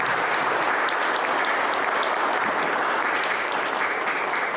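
Audience applauding, a steady dense clapping that begins to fade near the end.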